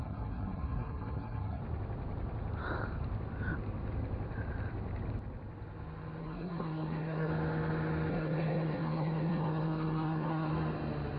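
An engine running with a steady hum that comes in about halfway through and holds, over a constant low rumble. Near the end its pitch dips and then climbs again.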